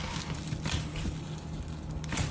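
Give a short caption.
Thin plastic bag crinkling and crackling in the hands as the air is squeezed out of a bag of cubed daikon kimchi and the bag is pressed flat.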